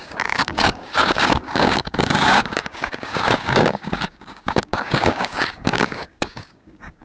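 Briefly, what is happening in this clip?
Puppies chewing and mouthing an action camera right against its microphone: dense crackling, scraping and clicking of teeth on the plastic housing, broken by a few short pauses.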